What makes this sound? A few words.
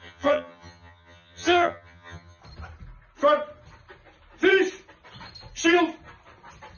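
dog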